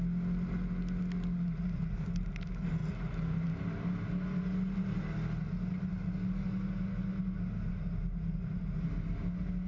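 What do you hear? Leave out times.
Hobby stock race car engine running steadily at racing speed, heard from on board the car.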